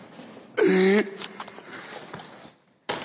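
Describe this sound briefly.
People's voices.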